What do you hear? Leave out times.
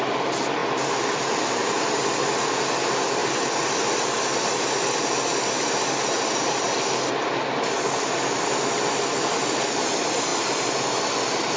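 Airbrush spraying black primer surfacer, a loud steady hiss that lets up briefly several times as the trigger is eased.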